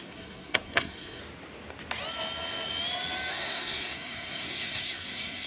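A few light clicks, then a cordless electric screwdriver's small motor whines for about four seconds, rising slightly in pitch, then dipping and recovering a few times near the end.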